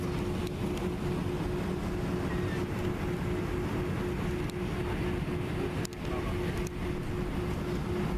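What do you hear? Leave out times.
Airbus A320 cabin noise during taxi: a steady low rumble from the engines at taxi power.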